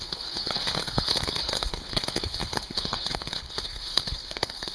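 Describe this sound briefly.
A small 'Bienchen' (little bee) spinner firework burning.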